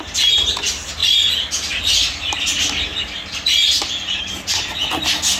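Budgerigars chirping and squawking in short, raspy, high-pitched bursts, about one a second.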